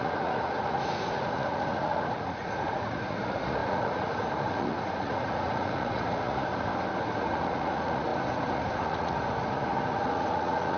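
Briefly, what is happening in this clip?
Detroit Diesel Series 60 inline-six diesel of a 2002 Neoplan AN-460 articulated bus running under way, its pitch rising and falling as the bus changes speed through the Allison automatic transmission.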